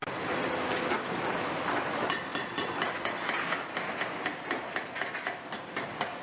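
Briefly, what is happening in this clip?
Demolition excavators at work on a concrete building: a steady din of diesel engines and hydraulics with crunching, clattering debris.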